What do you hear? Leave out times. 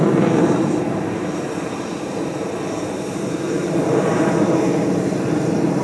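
Sukhoi Su-30MKM fighter's twin AL-31FP turbofan jet engines during a slow display manoeuvre, a continuous engine noise that rises and falls as the aircraft turns.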